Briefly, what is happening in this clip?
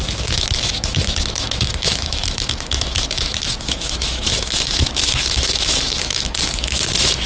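Modelling clay being worked by hand and with sculpting tools: a dense run of small scrapes, crackles and taps as clay is pressed, pulled and carved.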